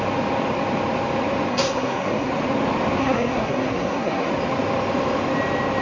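Dennis Dragon double-decker bus engine running with a steady drone, heard from inside the passenger cabin, with a short hiss of air from the air brakes about one and a half seconds in.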